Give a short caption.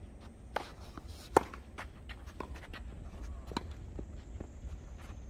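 Tennis rally in a doubles point: sharp racket-on-ball hits and ball bounces at uneven intervals.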